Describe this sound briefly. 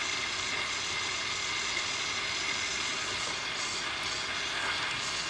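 Jeweller's gas torch burning with a steady hiss, its bushy flame heating a thick sterling silver plate to flow solder onto a bezel.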